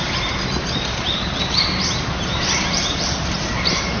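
Birds chirping: a run of short, high, rising notes, several a second, over a steady low background hum.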